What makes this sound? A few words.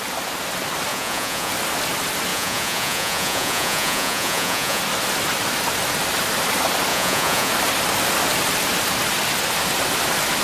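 rain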